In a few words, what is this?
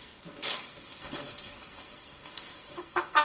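rooster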